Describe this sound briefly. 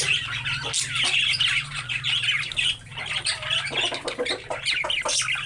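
A flock of budgerigars chattering and warbling without a break.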